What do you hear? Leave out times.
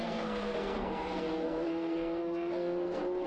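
Racing engines of GT cars, a Corvette C8.R's V8 and a Porsche 911 RSR, passing at speed.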